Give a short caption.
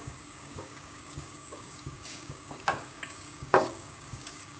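Silicone spatula stirring chicken strips in a nonstick wok.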